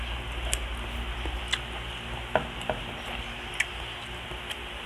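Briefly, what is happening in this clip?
Close-miked eating: chewing fried fish and rice.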